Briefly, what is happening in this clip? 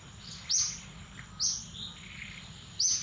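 A bird chirping over and over.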